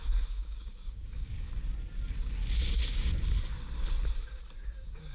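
Wind buffeting the microphone, a low rumble, over the hiss and scrape of skis running across snow. The scrape swells about two and a half seconds in.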